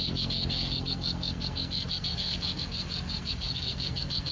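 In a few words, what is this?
animal call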